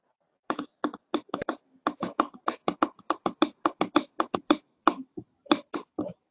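A person clapping, about four or five claps a second for several seconds, starting about half a second in with a brief pause shortly before the end. It is heard over video-call audio that cuts to silence between claps.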